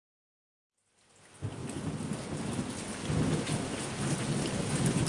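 Heavy rain falling with a low rumble of thunder, fading in about half a second in and cutting off suddenly near the end.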